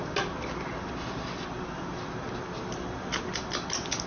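Soft clicks and crackles from a small cardboard drink carton and its plastic straw being handled and sucked on: two clicks just after the start, then a quicker run of small clicks in the last second and a half.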